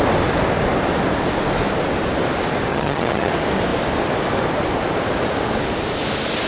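Ocean surf washing and rushing over tide-pool rocks, a steady roar of water with wind buffeting the microphone.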